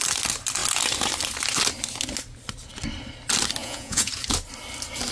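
A Bowman Chrome trading card pack's wrapper being torn open and crinkled by hand: a string of short crackles and tearing sounds, the loudest about three and a half seconds in.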